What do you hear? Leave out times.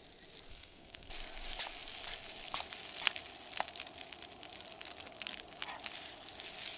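Rice and chopped green chilies sizzling in a hot frying pan, with a spatula scraping and tapping against the pan as the rice is tipped in and stirred.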